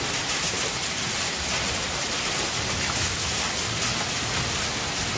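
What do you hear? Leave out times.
Heavy rain mixed with hail pelting the ground, a steady dense hiss peppered with countless fine ticks of impacts.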